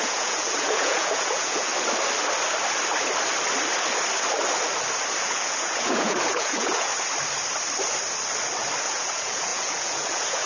Hibiscus Coast, New Zealand - Buckleton Beach